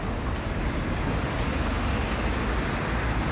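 Outdoor street ambience: a steady low rumble, like nearby road traffic, with no distinct events.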